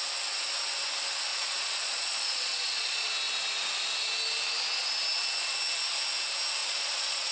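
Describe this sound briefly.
Festool Domino joiner running with its dust extractor drawing through the hose while cutting mortises: a steady whine over a rushing noise.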